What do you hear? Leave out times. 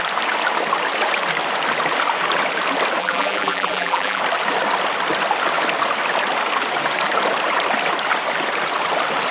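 Shallow river water rushing and splashing steadily over a low rock ledge: an even, mostly high-pitched rush with little deep rumble.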